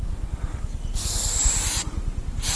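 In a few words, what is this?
spray can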